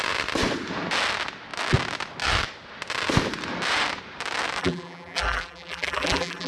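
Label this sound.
fireworks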